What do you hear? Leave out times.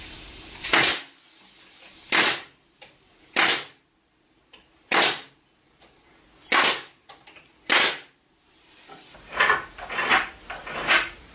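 Nail gun driving nails into wooden boards.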